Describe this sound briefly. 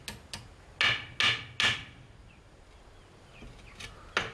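Hand-tool work on wood.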